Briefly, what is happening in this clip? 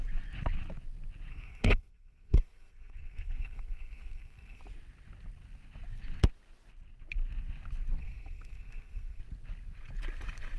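Water slapping and sloshing against a jet ski's hull while a jigging rod and overhead reel are worked.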